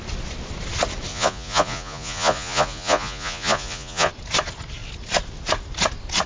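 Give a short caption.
Knife chopping on a cutting board.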